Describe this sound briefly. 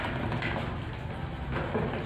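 Hand tools scraping and smoothing wet plaster of Paris on a ceiling: continuous rasping with scattered taps and knocks.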